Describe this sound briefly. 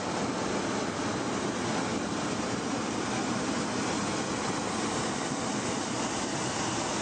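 Hot-air balloon propane burners firing in one long burn: a loud, steady roar of flame blasting up into the envelope to heat the air inside.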